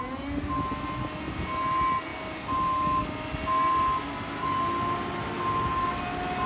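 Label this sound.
backup alarm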